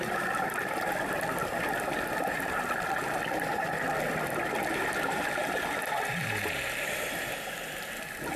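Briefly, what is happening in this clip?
A scuba diver's exhaled bubbles gurgling out of the regulator underwater in long bubbling stretches.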